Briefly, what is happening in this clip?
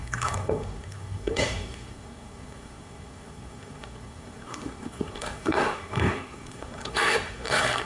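Hands handling small plastic and silicone novelty containers.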